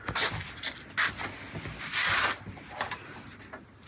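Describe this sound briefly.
Handling noise from a person moving about with an electric guitar: scattered knocks, clicks and rustles.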